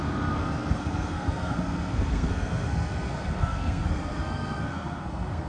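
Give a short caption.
Caterpillar 735C articulated dump truck's diesel engine running steadily while the dump body is lowered, with a few sharp knocks.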